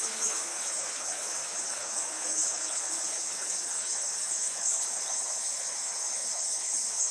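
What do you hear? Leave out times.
A steady, high-pitched insect trill runs throughout over the softer buzz of honey bees around an open hive.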